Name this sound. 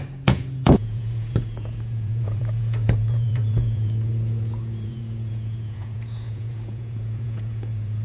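wooden block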